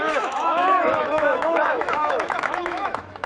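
Several men shouting at once during a shot on goal in a small-sided football match, with a sharp thud of the ball being kicked at the very start and a scatter of sharp knocks through the middle.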